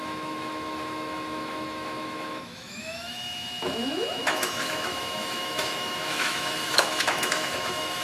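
Pantum P2502W laser printer running a print job. Its motors hum with steady tones, drop off about two and a half seconds in and spin up again with a rising whine. From about four and a half seconds in, clicks come as the sheet is fed through and out onto the output tray.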